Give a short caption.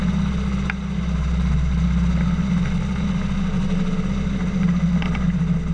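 Flying inflatable boat's engine and propeller running steadily as the boat taxis on the water.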